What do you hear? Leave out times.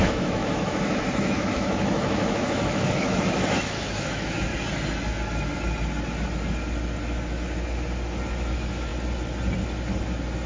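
Car driving steadily on a wet road.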